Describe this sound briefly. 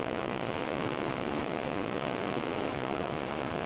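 Steady rush of surf breaking on a sandy beach, an even noise with no distinct events.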